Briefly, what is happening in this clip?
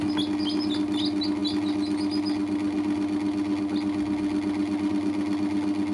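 Young chicks peeping.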